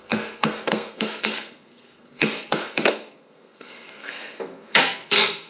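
Light metallic taps and clinks on a KTM 200 two-stroke's cylinder head as it is worked loose, five quick ones then three, followed by a short scrape and two duller knocks near the end as the head comes off and is set down.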